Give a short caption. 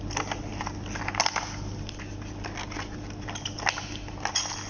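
Irregular clicks, taps and crinkles of hands handling small boxes, plastic packaging and a USB cable, over a steady low hum.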